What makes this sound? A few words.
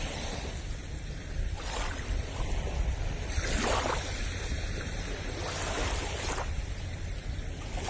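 sea waves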